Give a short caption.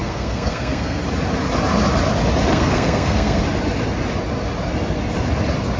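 Autorack cars of a freight train rolling past close by: a steady rumble of steel wheels on the rails.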